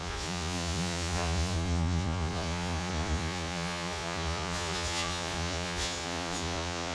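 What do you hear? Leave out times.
A house burning in a bushfire.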